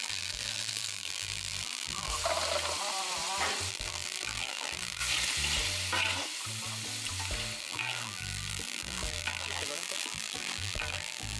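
Fried fish being stirred into chili balado sauce sizzling in a wok. A metal spatula scrapes and knocks against the pan again and again over the steady sizzle.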